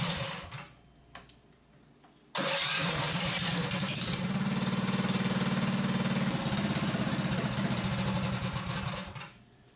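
Tillotson 212 single-cylinder four-stroke kart engine running, then dying away about a second in; it fires up again suddenly about two and a half seconds in, runs louder for a couple of seconds in the middle, and shuts off near the end.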